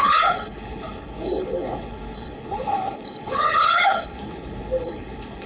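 A dog whining in distress as a splint is bandaged onto her leg: two loud rising cries, one at the start and one about three and a half seconds in, with fainter whimpers between.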